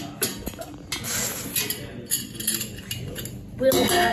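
Metal camping coffee percolator and its lid being handled: small clicks and taps of the lid and its glass knob, then a louder metallic clank with a brief ring about four seconds in.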